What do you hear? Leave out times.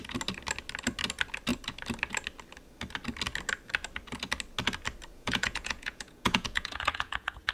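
Fast continuous typing on a Skyloong GK61 60% mechanical keyboard.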